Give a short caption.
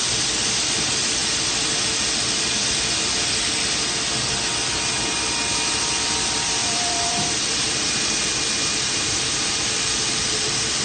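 CNC milling machine's spindle running with an end mill cutting linen phenolic: a steady machining noise, heavy in the high end, with a few brief faint whistles over it.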